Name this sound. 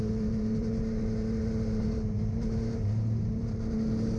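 motorcycle engine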